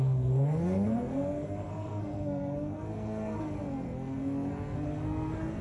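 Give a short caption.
Car engine under hard acceleration, heard from inside the cabin.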